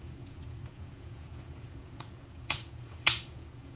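Wood fire crackling in a woodstove firebox: a few sharp pops, the loudest about three seconds in, over a steady low rumble.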